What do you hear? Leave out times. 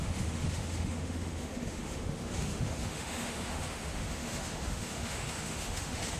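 Wind buffeting the microphone over water noise, with a steady low rumble underneath and a few brief crackles.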